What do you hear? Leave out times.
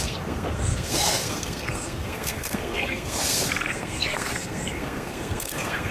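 Dry-bush outdoor ambience.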